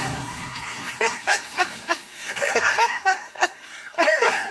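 Many cats meowing over one another in short rising-and-falling meows, crowding around the person bringing their food.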